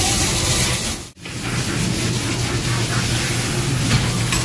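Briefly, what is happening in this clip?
Water spraying from a hand-held shower sprayer onto a dog in a dog-wash tub.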